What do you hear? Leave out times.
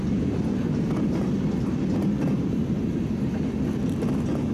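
Freight cars of a passing train (bulkhead and centerbeam flatcars, covered hoppers, a tank car) rolling by at a steady speed: a steady low rolling noise of wheels on rail, with a few short, sharp clanks and squeaks.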